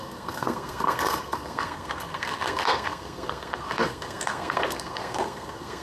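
Leather belt holster being handled and shifted on a leather belt: a string of irregular short handling noises, with a few sharper clicks standing out.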